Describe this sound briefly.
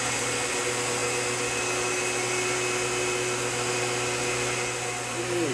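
CNC milling-machine spindle running as an end mill cuts an aluminium block under flood coolant: a steady whine over the hiss of the cut and the coolant spray, with two brief downward glides in pitch.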